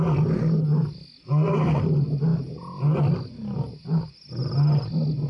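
Male African lion roaring: a long deep opening call followed by a run of shorter grunting calls about every half second, a territorial roar proclaiming that he holds this ground.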